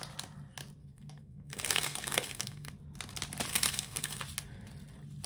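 Strip of small clear plastic zip bags of diamond painting drills crinkling as it is handled and turned over in the hands, busier in the middle.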